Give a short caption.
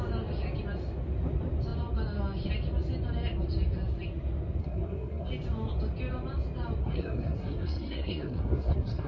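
Steady low running rumble inside the cabin of an Odakyu 60000-series MSE Romancecar electric train under way, with faint voices mid-way.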